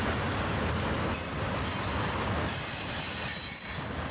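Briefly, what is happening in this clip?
Steel wheels of railroad tank cars rolling past close by: a steady loud rumble and clatter on the rails, with high wheel squeal at times.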